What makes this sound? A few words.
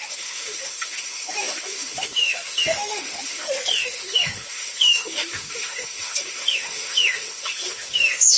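magpie-robin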